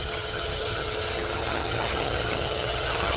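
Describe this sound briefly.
Garden-railway model train running past on its outdoor track: a steady small-motor hum with wheel noise, growing slowly louder as it nears and passes.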